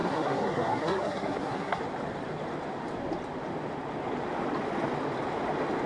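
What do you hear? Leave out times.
Outboard motors of boats running through rough inlet water, a steady engine drone mixed with the wash of waves and spray.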